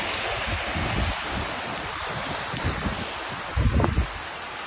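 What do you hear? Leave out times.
Steady rush of a tall waterfall, with wind buffeting the microphone in low surges.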